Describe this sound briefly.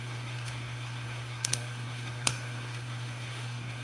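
Scattered faint clicks and scrapes of a Bogota rake pick and tension wrench working the pin stack of a TESA euro profile pin-tumbler cylinder, over a steady low hum.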